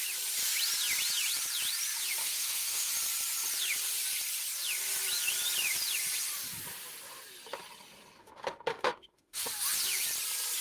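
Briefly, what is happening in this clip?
Angle grinder with a wire brush scrubbing rust and paint off an old steel bench vice: a steady high whine with a harsh scratching hiss.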